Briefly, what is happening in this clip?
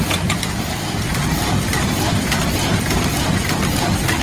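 1979 Bobst SP102E automatic platen die cutter running steadily while feeding and cutting carton stock.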